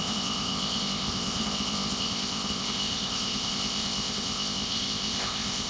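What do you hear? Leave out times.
Sawmill band saw running steadily as its vertical blade rips lengthwise through a thick jackfruit-wood plank: a constant machine drone with steady high tones.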